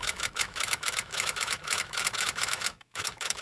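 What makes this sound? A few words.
clicking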